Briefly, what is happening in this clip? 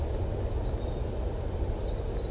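Steady low outdoor rumble.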